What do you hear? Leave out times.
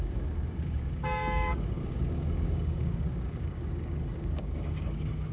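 A road vehicle driving, with a steady low rumble of engine and road noise.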